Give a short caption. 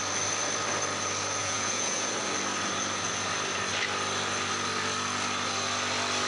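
A motor running steadily.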